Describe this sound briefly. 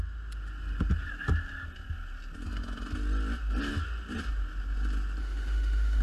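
Dirt bike engine running while riding a rough trail.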